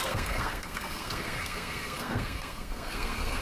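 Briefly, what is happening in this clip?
Water lapping against a kayak hull, with a few light knocks.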